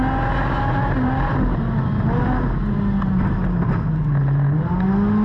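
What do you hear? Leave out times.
Dirt-track race car's engine heard from inside the cockpit, revving up on the straights and easing off into the turns, its pitch rising and falling lap after lap.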